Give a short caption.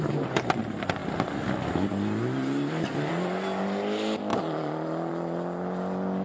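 Rally cars on a gravel stage, engines revving hard. The pitch climbs through each gear and drops sharply at every gear change or lift, several times over.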